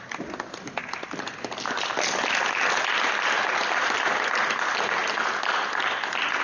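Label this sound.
audience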